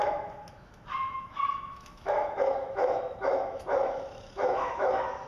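Dog barking repeatedly, a string of short high barks coming two to three half a second in bursts with brief pauses between.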